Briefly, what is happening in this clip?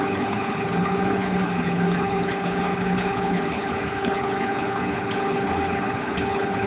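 Canon Pixma G3411 ink-tank printer's internal mechanism running with a steady motor whir, still working through its initial ink-charging procedure.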